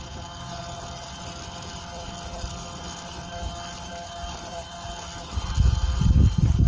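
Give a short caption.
Battery-powered toy iron's small motor buzzing steadily as it is pushed over cloth.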